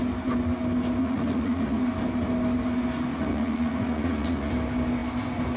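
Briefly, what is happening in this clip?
GEU-40 diesel locomotive heard from inside its cab while running: a steady engine drone with a constant hum over a rough, even rumble from the wheels and track.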